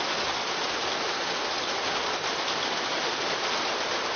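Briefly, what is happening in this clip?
Heavy rain pouring down onto wet ground, a steady, even hiss.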